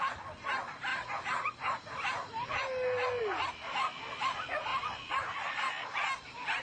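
Flyball dogs barking in a rapid, unbroken stream, about three or four barks a second, with a short falling whine about two and a half seconds in.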